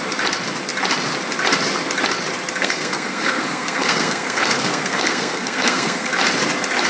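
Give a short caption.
Stahl T50 buckle-plate and knife-fold paper folding machine running.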